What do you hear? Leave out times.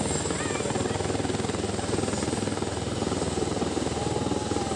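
Helicopter running on the ground: a steady, loud turbine whine over the fast, even beat of the spinning rotor.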